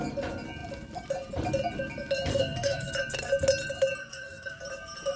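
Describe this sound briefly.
Livestock bells on a flock of sheep and goats jingling and clanking together.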